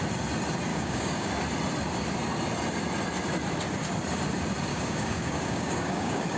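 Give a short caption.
Freight train of open goods wagons passing close by, the wheels rolling over the rails in a steady, loud rumble.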